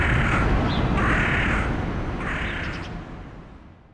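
A corvid cawing three times, about a second apart, over a low traffic rumble; the sound fades out near the end.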